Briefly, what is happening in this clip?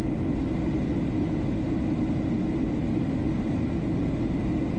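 Airliner cabin noise on descent: the deep, even roar of the jet engines and rushing air heard from inside the passenger cabin, with a faint steady high whine above it.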